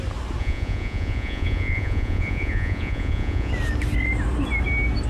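A bird giving a string of short chirps, several in quick succession through the middle of the stretch, over a steady low rumble.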